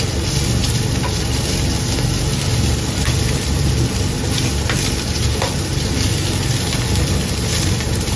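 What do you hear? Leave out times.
Sliced wiener sausages sizzling in oil in a frying pan, with chopsticks clicking against the pan a few times.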